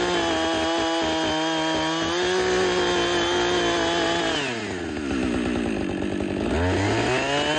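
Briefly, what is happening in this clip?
Husqvarna two-stroke chainsaw cutting into a log under load, its engine pitch wavering as the chain bites.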